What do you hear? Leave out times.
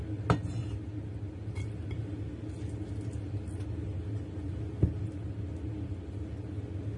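A cleaver cutting a cooked, bony pork elbow on a wooden cutting board, giving a handful of sharp knocks at irregular intervals as the blade meets the board, over a steady low hum.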